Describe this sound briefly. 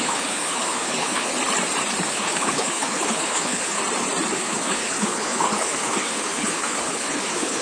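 Shallow, rocky stream rushing over stones and cobbles: a steady, even rush of running water.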